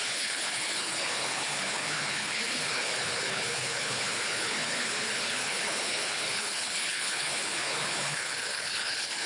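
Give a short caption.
Trix Express model V100 diesel locomotive running on the track.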